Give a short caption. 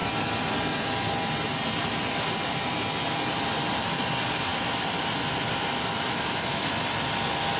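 CNC router machining a wooden board: a steady whir of the spindle and cutting tool that does not change.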